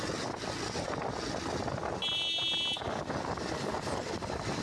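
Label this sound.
motorcycle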